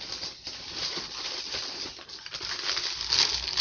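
Shopping bags and their contents rustling as they are rummaged through, a crackly rustle that grows louder near the end.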